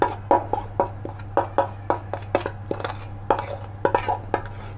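A spoon scraping génoise batter out of a stainless steel mixing bowl, knocking sharply against the bowl about three or four times a second.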